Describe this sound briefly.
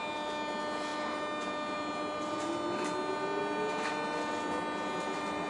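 JR 201 series electric train accelerating, heard from inside the car.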